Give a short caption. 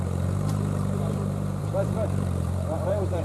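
Ferrari 458 Spider's flat-plane V8 idling at the kerb, with a few brief rises in engine speed.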